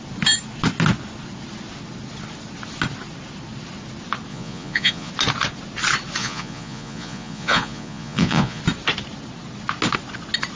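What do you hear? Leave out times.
Steel hook spanners and a slotted steel lock nut being handled: scattered clicks and clinks of metal tools picked up, set down and fitted together.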